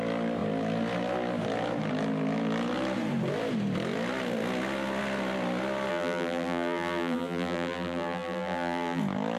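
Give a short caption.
Off-road rock bouncer buggy engine revving hard under race load, its pitch climbing and dropping again and again as the throttle is worked on a dirt hill climb.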